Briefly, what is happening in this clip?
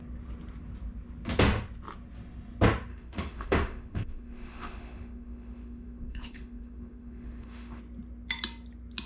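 A cleaver knocks on a plastic cutting board in a handful of separate strikes while fish is diced.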